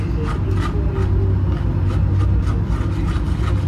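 Wooden spoon rubbing flour and cocoa powder through a fine metal mesh sieve: a rhythmic scraping, about three strokes a second.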